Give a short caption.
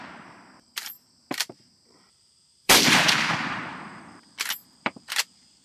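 Marlin 336 lever-action rifle firing .30-30 Winchester rounds.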